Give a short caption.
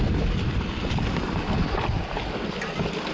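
Mountain bike rolling along a dirt singletrack.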